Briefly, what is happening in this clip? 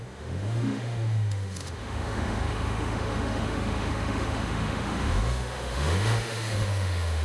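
2013 Ford Focus ST's 2.0-litre turbocharged EcoBoost four-cylinder revved again and again at standstill, heard at the centre exhaust tip.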